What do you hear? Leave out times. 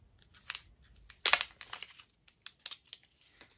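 Thin protective plastic film being peeled off and handled: a run of short crackles, rustles and clicks.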